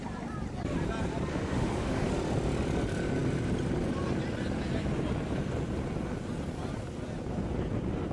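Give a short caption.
Scattered voices of a marching crowd over a heavy low rumble of wind on the microphone, with motorcycle engines running among the marchers.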